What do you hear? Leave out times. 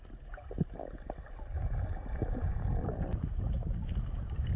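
Underwater sound picked up by a camera below the surface: a muffled rumble with gurgling and scattered clicks.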